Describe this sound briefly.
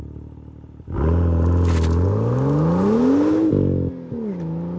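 BMW M2 F87's turbocharged N55 straight-six, fitted with a modified aftermarket exhaust, accelerating hard through the gears.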